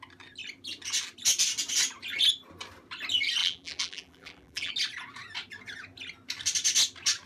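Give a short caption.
Budgerigars chattering in irregular scratchy bursts with short pauses between them: the breeding-season chatter of budgies.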